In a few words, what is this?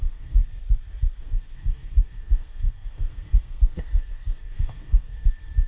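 camera handling noise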